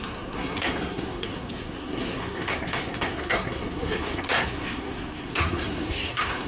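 Small pump-spray bottle of hair scalp lotion squirting onto the scalp in short, faint hisses, about eight of them at irregular intervals.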